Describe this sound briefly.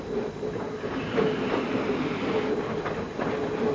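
Narrow-gauge steam train running into a station.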